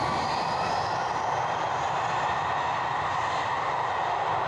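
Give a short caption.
Jet engines of an Airbus A320-family airliner running on the airfield.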